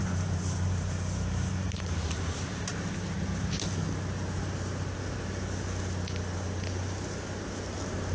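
Steady low hum of an idling car engine close by, over street traffic, with a few short sharp clicks scattered through.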